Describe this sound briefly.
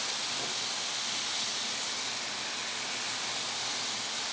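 Sauce-basted chicken sizzling on hot grill grates, a steady hiss.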